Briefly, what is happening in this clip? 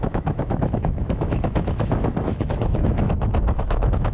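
Parachute and wingsuit fabric flapping fast in the airflow, a steady rapid rattling flutter like machine-gun fire, mixed with wind buffeting the helmet camera's microphone.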